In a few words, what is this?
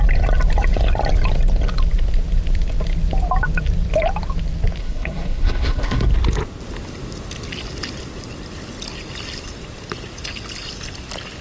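water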